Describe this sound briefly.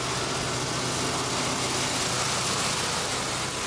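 Heavy truck driving past close by.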